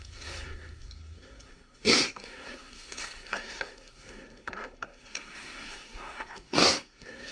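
Low rumble of a mountain bike rolling down a dirt trail, which stops about a second in. Then come two short, loud breaths close to the microphone, about one and a half and six and a half seconds in, with light scuffs and clicks between them.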